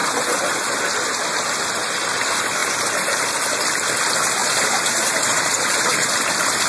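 Water flowing steadily along a small man-made stream over rocks.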